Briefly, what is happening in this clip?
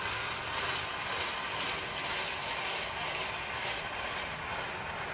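Steady mechanical running noise: a continuous hiss with a faint steady whine underneath.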